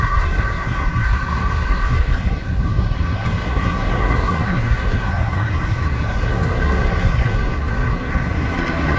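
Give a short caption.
Wind rumbling on the microphone of a moving bicycle, with a steady high whine of several tones held unchanged throughout.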